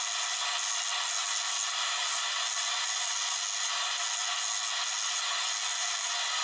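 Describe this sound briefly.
Belt sander running steadily while a steel rounding-hammer head is held against the abrasive belt, grinding it to shape with an even rasping hiss.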